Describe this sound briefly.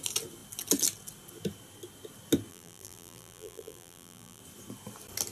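Small clicks and ticks from fly-tying tools and thread being handled at the vise while the monofilament is tied off, irregular and scattered.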